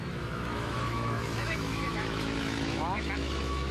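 Motorcycle engine idling steadily close by, with road traffic noise.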